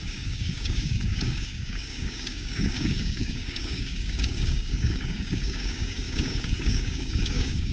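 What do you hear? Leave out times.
Mountain bike rolling fast down a rocky dirt singletrack, heard from the bike: tyres crunching over dirt and stones, with frequent knocks and rattles over bumps and wind buffeting the microphone.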